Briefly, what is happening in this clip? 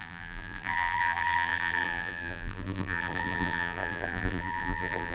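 Gamefowl roosters crowing, several long crows following and overlapping one another.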